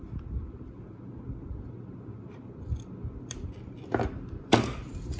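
Masking tape being cut and lifted off a plastic model hull with a hobby knife blade: quiet handling noise with a few short, sharp crackling snips and peels, the loudest about four and a half seconds in.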